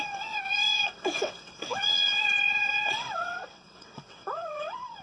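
Kitten meowing three times, each call long and high.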